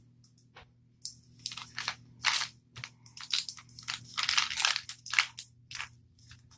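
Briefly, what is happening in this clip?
Crinkling, crackling plastic packaging on a Mini Brands toy capsule ball being picked and peeled open by hand, in irregular bursts that are busiest in the first two-thirds.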